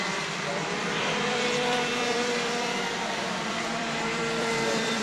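Racing kart engines running on track, a loud, steady buzz with the engine notes shifting slightly in pitch.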